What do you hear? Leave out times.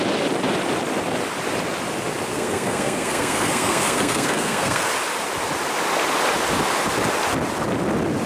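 Loud ocean surf breaking and washing through the shallows close around the microphone, with wind buffeting the microphone.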